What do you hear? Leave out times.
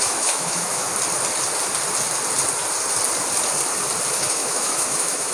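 Heavy rain pouring down and drumming on surfaces, a steady, even hiss that holds without a break.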